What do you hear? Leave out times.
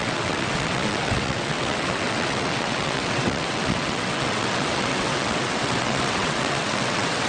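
Surf breaking on a beach: a steady, even rush of waves with a few brief knocks.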